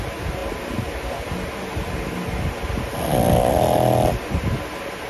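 A young pug snoring in its sleep: two loud snores, the first right at the start and the second about four seconds later, each about a second long, with quieter breathing between.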